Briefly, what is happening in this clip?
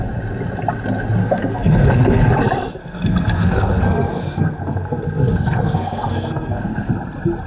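Underwater ambience.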